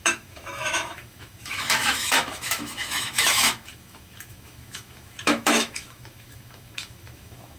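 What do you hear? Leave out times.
Metal spoon scraping and clinking against a brass bowl as rice is stirred and scooped, in irregular short bursts with a few sharp clinks.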